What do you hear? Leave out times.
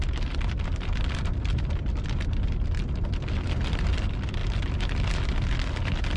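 Rain falling on a car.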